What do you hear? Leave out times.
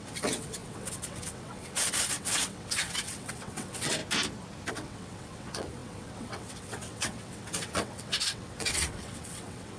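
Irregular clicks, taps and scrapes of PVC pipe and fittings being handled and fitted together.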